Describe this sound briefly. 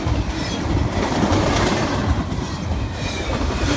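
Double-stack intermodal train's container well cars passing close by at speed: a loud, steady rumble of steel wheels on rail with a fast, regular clickety-clack.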